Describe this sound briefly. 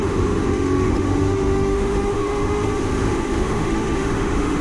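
Rajdoot 175 two-stroke single-cylinder motorcycle engine running under way, its pitch climbing as the bike accelerates, with short breaks at gear changes.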